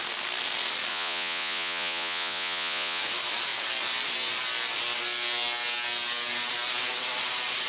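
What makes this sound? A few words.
Tesla coil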